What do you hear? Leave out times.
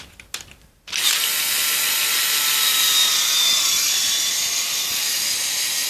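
Small Lego Technic electric motor driving the geared lifting arms of a toy truck: a steady whirring whine.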